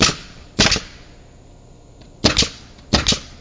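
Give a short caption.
Pneumatic nail gun driving nails into wooden fence slats: three pairs of sharp shots.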